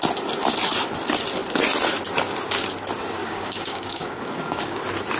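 Cardboard shipping box being opened by hand: irregular crackles, clicks and rustles of the cardboard flaps and packing tape, thinning out near the end.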